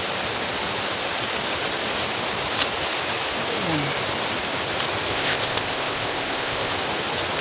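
Steady rushing hiss of a waterfall and stream below, with a few faint clicks.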